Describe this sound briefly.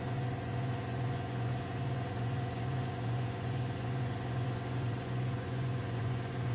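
A steady low mechanical hum from a running machine.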